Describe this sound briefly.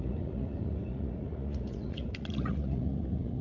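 Steady low rumble of wind on the microphone and water lapping at a wooden canoe.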